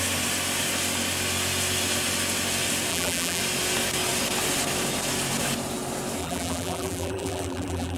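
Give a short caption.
1961 Electrolux Dishmaid tabletop dishwasher running its wash cycle. Its small motor hums steadily while the pumps spray hot water over the dishes, and the splashing changes in strength a few times.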